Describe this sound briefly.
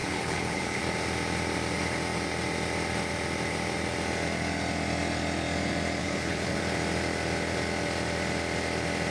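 Porter Cable 6-gallon pancake air compressor running steadily and loud, its pump filling the tank as pressure climbs toward the 150 psi cut-off.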